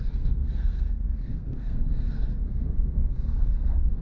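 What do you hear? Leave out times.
Passenger train running at speed, heard from inside the carriage: a steady low rumble of wheels on the track, with light scattered clicks through it.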